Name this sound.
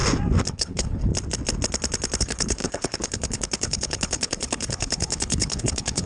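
paintball marker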